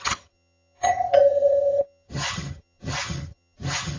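A two-note ding-dong chime like a doorbell, a higher note and then a lower one, about one seconds in and lasting about a second; it is followed by three short bursts of noise.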